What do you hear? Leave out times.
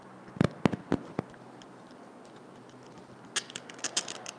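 Small sharp clicks and crackles of things being handled.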